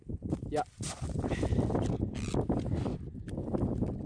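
Wind buffeting the microphone: a heavy, irregular low rumble that comes up about a second in and drowns out the rest of the audio.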